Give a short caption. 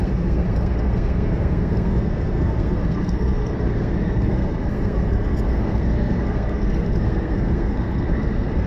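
500 Series Shinkansen running at speed, heard from inside the passenger cabin: a steady, loud rumble of wheels and air with a faint high hum above it.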